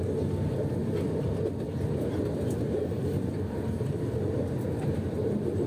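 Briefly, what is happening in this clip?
Tram running along its track, heard from inside the driver's cab: a steady, loud rumble of wheels on rails and running gear.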